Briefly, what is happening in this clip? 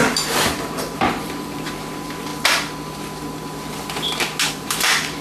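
Kitchen handling sounds.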